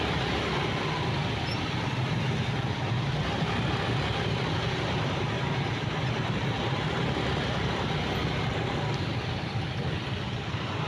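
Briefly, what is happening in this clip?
Dense road traffic heard from a motorcycle in a jam: many small scooter and motorcycle engines idling and creeping, with cars among them, making a steady low hum.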